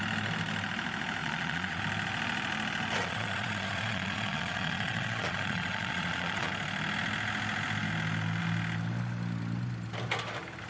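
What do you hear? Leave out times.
Yanmar EF393T tractor's diesel engine running steadily under load while its front blade pushes soil.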